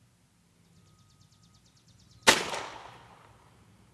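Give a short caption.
Ruger Charger .22 LR pistol fired unsuppressed.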